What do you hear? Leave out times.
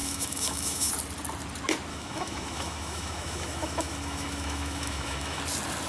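Chickens clucking softly over a steady low hum, with a few sharp clicks.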